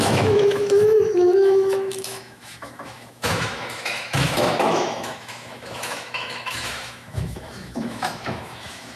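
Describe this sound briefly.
A voice hums a short two-note phrase.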